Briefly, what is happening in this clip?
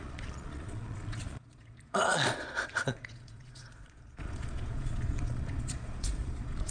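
Cats licking and chewing lickable paste treat from a squeeze tube, many small wet mouth and tongue clicks.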